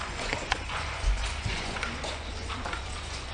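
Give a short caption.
Wooden backgammon checkers and dice clacking on a wooden board.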